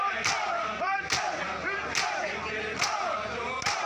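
A crowd of men beating their chests in unison in Shia matam: five sharp hand-on-chest slaps come a little under a second apart. Between the slaps, many male voices chant together.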